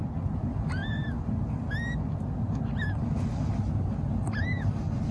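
Newborn Persian kittens mewing while nursing: four short, thin, high-pitched mews, each rising and then falling in pitch, over a steady low rumble.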